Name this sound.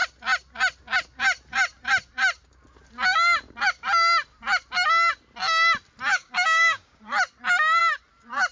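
goose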